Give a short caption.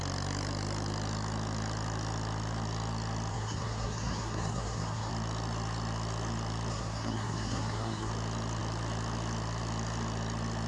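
Oliver 1250 tractor engine running under way.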